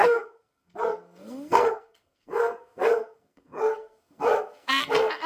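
Basset hound barking repeatedly indoors, about two loud barks a second, with a short rising whine between barks about one and a half seconds in.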